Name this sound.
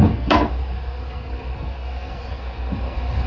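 hammer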